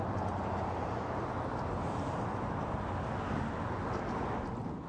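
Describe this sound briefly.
Road traffic noise.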